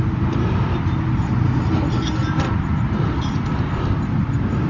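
Steady low mechanical hum, with a few light metallic clicks of a wrench on the serpentine belt tensioner.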